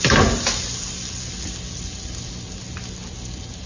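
Butter melting in a skillet over a gas burner, sizzling faintly and steadily. In the first second the pan is shifted on the stove grate with a couple of sharp knocks.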